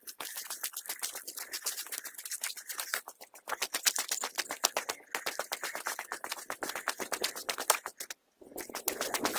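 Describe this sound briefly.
Footsteps crunching and rustling through dry fallen leaves and twigs.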